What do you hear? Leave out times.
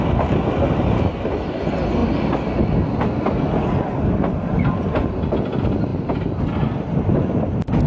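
Kalka–Shimla narrow-gauge toy train running, heard from aboard: the coaches rumble steadily with many small clicks and knocks of the wheels over the track.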